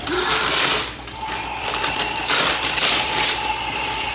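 Wrapping paper and tissue paper being torn and crumpled as a present is unwrapped, in two rustling bursts.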